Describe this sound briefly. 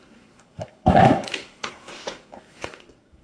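A LEGO set's cardboard box being opened by hand.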